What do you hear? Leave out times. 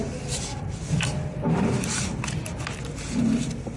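Soft clicks and light knocks of a saw chain and guide bar being handled and seated on a small battery pruning saw.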